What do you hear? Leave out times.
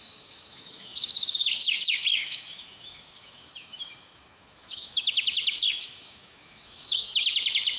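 A songbird singing.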